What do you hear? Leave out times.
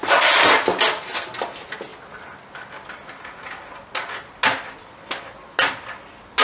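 Someone rummaging through hard objects and tools.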